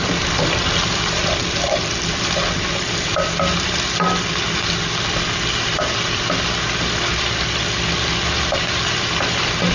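Sliced sausages and onions sizzling in butter and bacon grease in a stainless steel skillet, stirred with a spoon. The frying is a steady hiss, and the spoon scrapes and clicks against the pan a few times.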